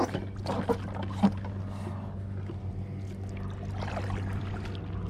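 Inflatable paddleboard being handled and paddled: knocks and short water splashes in the first second and a half, the loudest a knock, over a steady low hum.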